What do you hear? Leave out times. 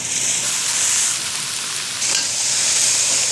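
Diced onion, carrot and celery sizzling in hot fat in a heavy pot over lowered gas heat, stirred with a wooden spoon, with a couple of light clicks of the spoon.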